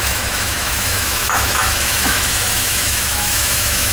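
Curd sizzling in hot oil in a frying pan, with fried ginger, garlic, green chilli and cashew pieces, as it is stirred with a silicone spatula: the sizzle of a wet ingredient just added to hot fat. Two light knocks about one and a half seconds in.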